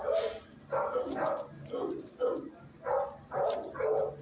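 Shelter dog barking repeatedly, about two barks a second, in a kennel area.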